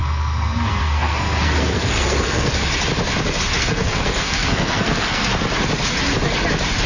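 Pakistan Railways passenger train passing close at about 101 km/h. The HGMU-30 diesel locomotive's low engine hum comes first, then from about two and a half seconds in the coaches rush past with a loud rushing noise and repeated clatter of wheels on the rails.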